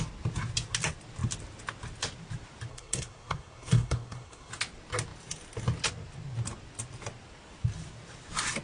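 Soft, irregular clicks and taps of fingernails and a small piece of cardstock being handled on a craft mat, with light paper rustling.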